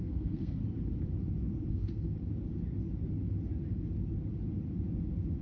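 Steady low rumble of a Boeing 737-800's cabin on landing approach, with the flaps extended: engine and airflow noise heard from a window seat.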